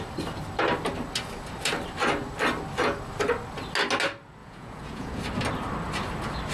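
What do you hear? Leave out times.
Cast-iron crank flange being worked off a table saw's handwheel shaft.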